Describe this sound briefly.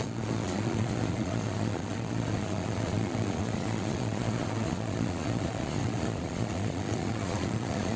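A car driving at highway speed, heard from inside the cabin: a steady drone of road and engine noise with a constant low hum.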